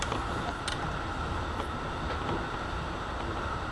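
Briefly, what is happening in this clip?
E233-series electric commuter train running at speed, heard from inside the front car: a steady rumble of wheels on rail, with a few faint clicks.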